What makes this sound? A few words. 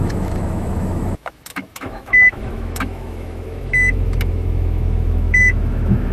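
dash cam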